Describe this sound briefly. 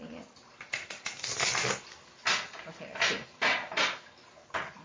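A deck of oracle cards being shuffled and handled.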